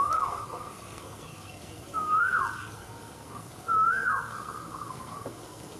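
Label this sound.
animal call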